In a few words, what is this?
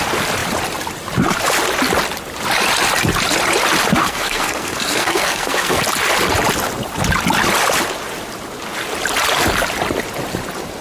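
waves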